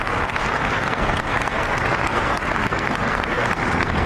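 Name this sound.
audience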